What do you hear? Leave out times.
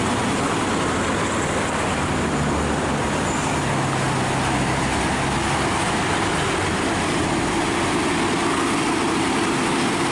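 Heavy diesel cargo trucks working up a steep hairpin climb, their engines running loud and steady under dense traffic noise, with a horn sounding.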